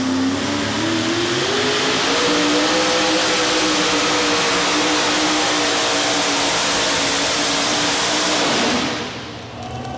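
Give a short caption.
Supercharged engine of a modified 4x4 pulling truck running loud at a steady pitch.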